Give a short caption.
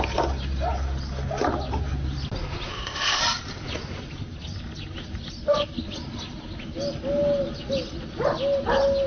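Liquid pouring steadily.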